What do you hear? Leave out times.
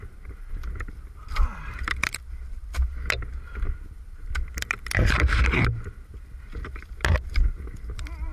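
Ice axes and crampons striking soft wet ice during a climb.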